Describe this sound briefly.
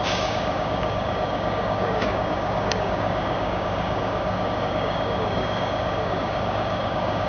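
Wrexham & Shropshire locomotive-hauled train, a Class 67 diesel with Mk3 coaches and a driving van trailer, running at the platform. It gives a steady mechanical hum with several constant whining tones.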